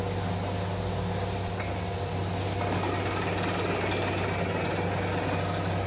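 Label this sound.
drilling rig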